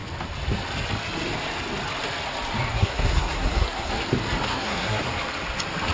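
Water rushing along the hull of a Paceship PY 26 sailboat under way: a steady wash of noise with uneven low rumbles.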